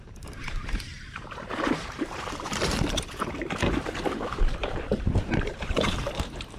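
A hooked fish splashing and thrashing at the water's surface right beside a kayak as it is reeled in, with irregular sharp knocks among the splashes.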